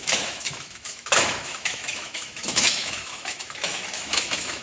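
Steel plate armour clanking and rattling during full-contact armoured sparring, with several sharp metal hits of weapon on armour, the loudest a little over a second in.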